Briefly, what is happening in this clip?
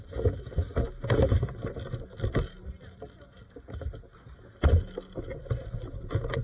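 Rumbling handling and movement noise on a wearable camera's microphone as the wearer moves, with irregular clicks and a few sharp knocks.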